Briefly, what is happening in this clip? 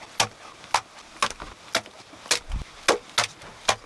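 A trowel striking and scraping against an earth and clay wall.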